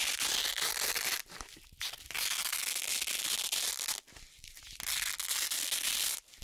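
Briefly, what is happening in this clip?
Hook-and-loop (Velcro) fastener strips peeled apart by hand again and again.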